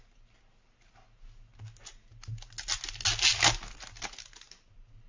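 A crinkly wrapper being torn and crumpled, a noisy burst lasting about two seconds midway, with light clicks of cards being handled around it.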